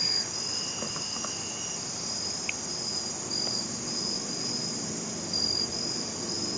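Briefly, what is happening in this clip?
Steady, high-pitched chorus of crickets and other insects, with regular pulsing chirps.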